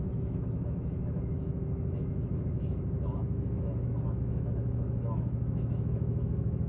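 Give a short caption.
Running sound heard inside the cabin of a diesel limited express train under way: a steady low engine drone with wheel and rail noise.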